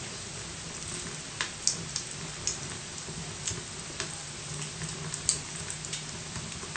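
Wood fire crackling quietly, with irregular sharp snaps and pops over a faint steady background.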